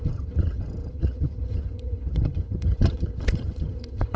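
Domestic cat purring, a continuous low pulsing rumble, with several sharp clicks and taps over it.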